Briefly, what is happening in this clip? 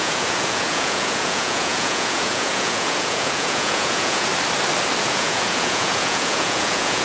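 Top fuel dragster's supercharged, nitromethane-burning Hemi V8 running during its pit warm-up, so loud that it comes through as a steady, even rush of noise.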